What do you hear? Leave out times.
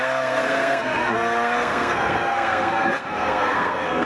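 1994 Kawasaki KX 125's single-cylinder two-stroke engine under way, revving up in short climbs through the gears with a drop in pitch at each shift.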